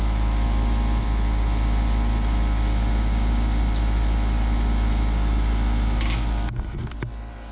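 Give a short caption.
Air-Flo central air conditioner's outdoor condensing unit running close by: the steady hum of its compressor and condenser fan.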